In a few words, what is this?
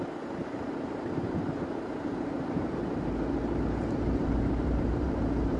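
turboprop aircraft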